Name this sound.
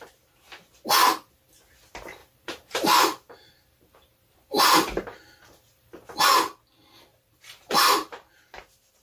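breathing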